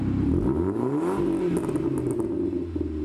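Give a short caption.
Saab 9-3 Viggen's turbocharged 2.3-litre four-cylinder running through a Saab-Sport stainless exhaust with a 3-inch downpipe.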